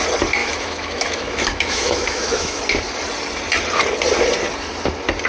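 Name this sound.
stirring pot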